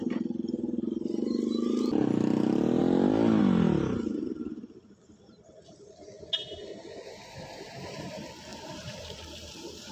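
Motorcycle engine running as it is ridden along a dirt track, revving up and back down about two to four seconds in. The sound then drops away sharply, leaving a quieter steady engine hum with a single click.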